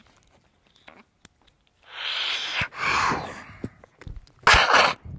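Beatboxer making vocal effects into a handheld microphone: a long breathy whoosh that slides down in pitch, then a short, loud burst about four and a half seconds in.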